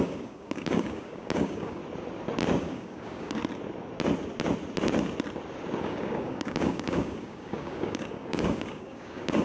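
An 84-shot, 1–2 inch calibre fireworks cake (Legenda 'Great Wall' A7707) firing: a quick, uneven run of sharp bangs, about two a second, as the shots launch and burst, over a steady crackle.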